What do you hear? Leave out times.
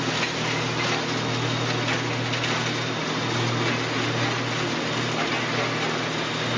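Large mobile wood shredder running steadily under load, its engine humming low while stumps and roots are crunched and ground up.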